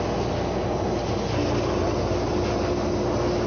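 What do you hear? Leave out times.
Pet grooming dryer blowing air from its hose nozzle onto a wet cat's coat after a bath: a steady rushing whoosh with a faint hum underneath.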